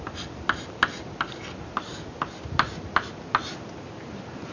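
Chalk writing on a chalkboard: a faint string of short taps and scratches, about a dozen strokes, that stops a little past halfway.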